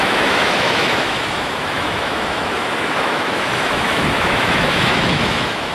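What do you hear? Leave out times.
Wind and harbour water.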